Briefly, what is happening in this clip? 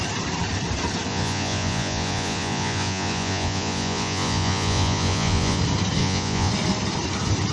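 Combine harvester running steadily while it cuts and threshes a dry standing crop, its diesel engine and machinery making a continuous mechanical din.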